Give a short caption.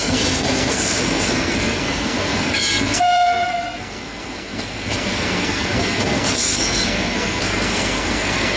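Running noise inside the cab of an IGBT-based electric locomotive under way: a steady rumble from the locomotive and the rails, with scattered clicks from the wheels over rail joints and a faint steady whine.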